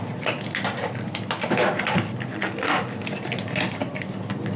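Scattered light plastic clicks and taps as the cell pack of a Dell laptop battery is worked out of its plastic housing.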